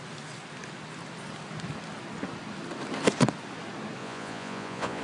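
Leaves and twigs rustling and crackling close to the microphone over a faint even hiss, with a couple of sharp crackles about three seconds in and a louder burst of crackling near the end.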